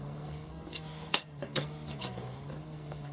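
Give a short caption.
A metal spaghetti server stirs and tosses pasta in a stainless steel pot, giving irregular clinks and scrapes against the pot.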